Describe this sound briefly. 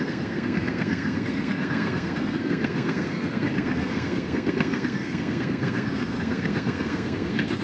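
A freight train of loaded coke hopper cars rolling past, with the wheels clicking over the rail joints in a steady, repeating rhythm.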